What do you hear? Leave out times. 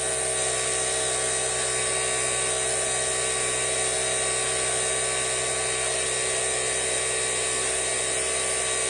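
NAVAC NP2DLM battery-powered two-stage rotary vane vacuum pump running with a steady hum at deep vacuum. It is holding around 60 to 70 microns, which the owner suspects is held back by oil that is no longer fresh.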